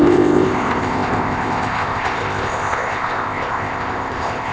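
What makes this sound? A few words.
traffic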